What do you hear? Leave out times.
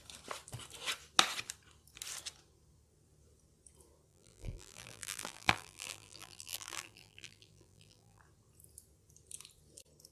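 Close-miked chewing of a mouthful of cheesy baked pasta, with sharp clicks and scrapes of a fork against its foil tray.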